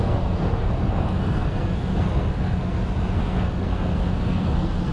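Suzuki Gixxer 155's single-cylinder engine running steadily at road speed, a constant low drone under a steady rush of wind and tyre noise.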